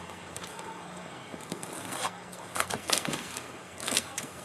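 Large cardboard shipping box being handled and opened: a few short cardboard scrapes and tape rips between about one and a half and four seconds in, over a low steady hum.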